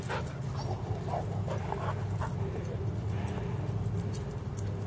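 Dogs panting and moving about close by, with small faint sounds scattered throughout and a steady low hum underneath; no barking.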